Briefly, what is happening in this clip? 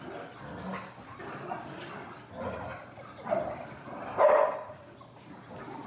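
A group of Chow Chows barking and yipping now and then in short scattered outbursts.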